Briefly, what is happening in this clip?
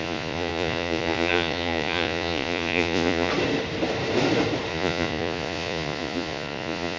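JR East 205 series electric train running along the line, heard from inside the front car: steady rumble with wheels knocking over rail joints.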